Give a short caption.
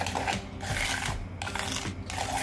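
Wire whisk beating creamed butter, sugar and egg by hand in a plastic bowl: quick repeated scraping swishes of the wires against the bowl, with the mixture smoothing as the egg emulsifies into it.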